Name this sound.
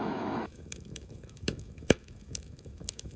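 gas torch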